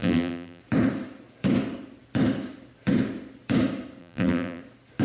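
Basketball dribbled on a bare concrete garage floor in slow crossovers from hand to hand: eight even bounces, a bit more than one a second, each with a short ring in the room.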